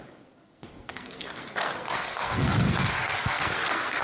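Audience applause: many hands start clapping about a second in, and the clapping swells to a steady level.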